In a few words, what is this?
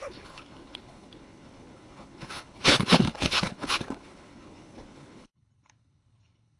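goat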